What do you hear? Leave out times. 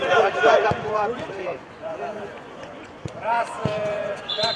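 Players' voices shouting and calling across a minifootball pitch, broken by short knocks of the ball being kicked and bouncing on artificial turf.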